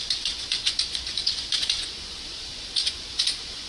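Typing on a computer keyboard: a quick run of keystrokes for about a second and a half, a pause, then a few more keystrokes near the end.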